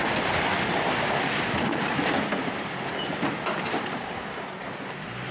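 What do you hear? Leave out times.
Jeep Wrangler towing a camper trailer, its engine working under load up a steep rocky climb, with knocks and rattles from the tyres and trailer over the rocks. It grows fainter as the vehicle climbs away.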